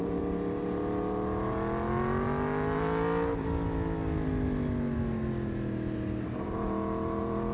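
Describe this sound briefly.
Yamaha MT-10's crossplane inline-four engine from the rider's seat, pulling through the gears: its pitch climbs, drops sharply at each upshift, and sinks away when the throttle is rolled off for bends. Wind rush runs underneath.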